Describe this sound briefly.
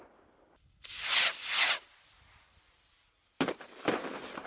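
Fireworks rockets from a Nico Rocket Rallye assortment launched one after another, each rising with a rushing whoosh and bursting with a sharp bang that echoes away.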